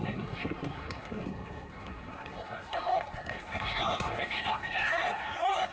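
Several voices shouting across an open sports field, high-pitched and loudest from about halfway through; wind rumbles on the microphone in the first seconds.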